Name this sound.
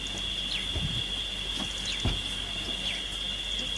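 insects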